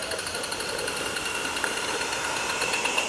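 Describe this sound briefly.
Live steam garden-railway locomotive chuffing past with a passenger coach.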